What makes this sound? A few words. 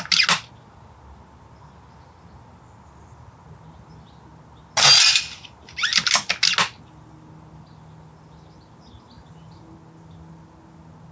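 air rifle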